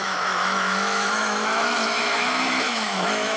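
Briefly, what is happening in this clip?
Classic Fiat 124 Spider rally car's engine running hard at high revs as the car drives past on loose gravel.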